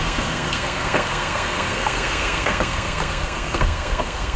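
A few scattered light clicks and taps from hands and tools working on metal parts in a diesel truck's engine bay, over a low background rumble.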